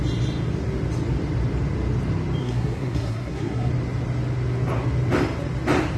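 Steady low mechanical rumble with a hum underneath, and a few sharp metallic clicks near the end as the fitting on the clutch slave cylinder's bleeder is handled.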